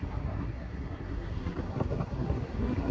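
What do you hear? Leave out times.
Motorcycle running under way, with wind rumbling steadily on the rider's microphone.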